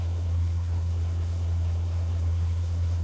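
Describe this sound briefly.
Kent 28 motor cruiser under way at steady cruising speed: the engine runs as a constant low drone, with water rushing and splashing along the hull.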